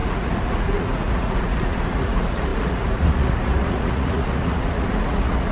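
Steady background hiss and low hum of a home recording setup, with faint light clicks scattered through, several in quick pairs.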